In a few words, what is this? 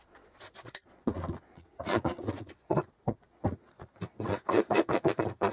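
woodworking hand tool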